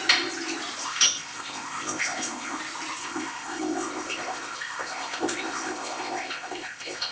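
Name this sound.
wind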